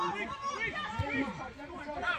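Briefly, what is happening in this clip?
Several voices chattering over one another, with no clear words.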